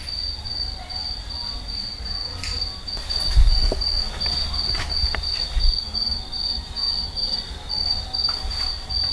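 A cricket chirping steadily, a high, evenly pulsed trill, over a low rumble from the handheld camera, with a couple of dull thumps about four and six seconds in.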